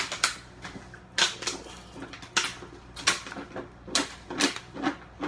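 A run of short, sharp knocks and clatters, about a dozen of them at uneven intervals.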